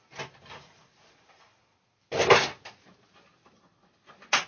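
Kitchen handling noises: a few faint shuffles, then a loud short clatter about halfway through and a sharp knock near the end.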